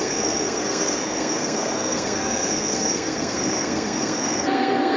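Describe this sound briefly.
Steady whine and rushing noise of jet aircraft engines on an airfield apron.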